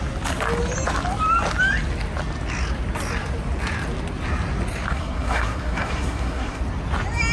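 Outdoor garden ambience while walking: footsteps clicking irregularly on a path over a low steady rumble, with faint voices of other visitors and a couple of short rising bird calls a little after half a second in.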